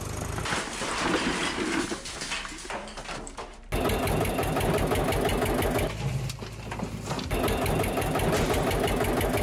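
Diesel tractor engine running with a low, even thudding. It weakens about half a second in and comes back abruptly about three and a half seconds in, then runs on strongly.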